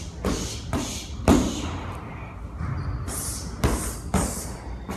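Boxing-gloved punches landing on handheld kick pads, a quick series of padded hits, the loudest about one and a half seconds in, with a short pause before a few more.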